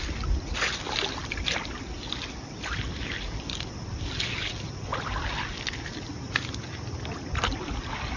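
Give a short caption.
River water sloshing and splashing in irregular bursts, with a few small sharp knocks.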